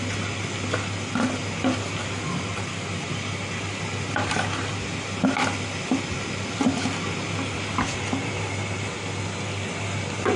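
Thick batter being poured into a steel pan, heard as scattered light clicks and scrapes of a spoon and bowl about once a second, over a steady faint hiss.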